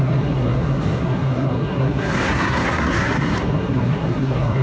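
Steady low hum of a grocery store's refrigerated display cases and ventilation, with a brief hiss about two seconds in that lasts a second and a half.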